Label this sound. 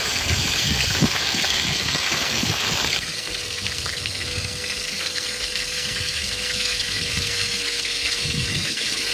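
deep frying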